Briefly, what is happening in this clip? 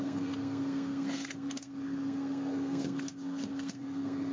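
Idling vehicle engine: a steady hum with one constant droning tone.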